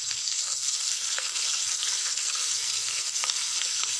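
Chopped red onion and garlic sizzling steadily in hot oil in a wok, frying with mustard and fennel seeds until fragrant.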